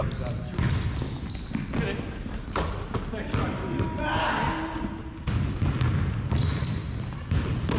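Basketball bouncing on a hardwood gym floor during play, an irregular series of thuds, with players' voices ringing in the large gym.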